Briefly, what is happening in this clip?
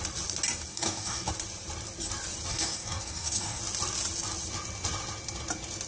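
Sliced onions, ginger and garlic sizzling in oil in a nonstick kadhai as they are stirred with a spatula. A few sharp taps and scrapes of the spatula against the pan stand out above the steady sizzle. They are being sautéed until the garlic and ginger lose their rawness.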